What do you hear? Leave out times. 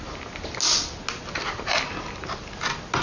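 Scissors cutting through stiff card packaging: a few irregular crunchy snips.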